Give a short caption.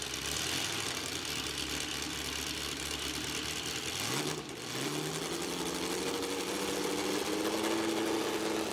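BRM H16 sixteen-cylinder 3-litre Formula One engine running.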